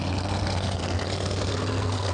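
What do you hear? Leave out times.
Mud truck engine running loud and revving.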